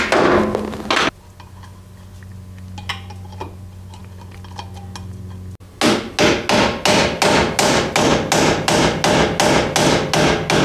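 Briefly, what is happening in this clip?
Hammer tapping bolts through a rear lower control arm's new two-piece bushings and mounts.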